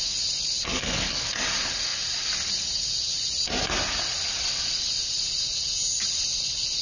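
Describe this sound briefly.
Roman candles firing.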